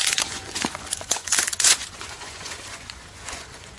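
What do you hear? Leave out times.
Dry sticks and twigs being snapped by hand and dry leaves crackling as kindling is laid in a stone fire ring.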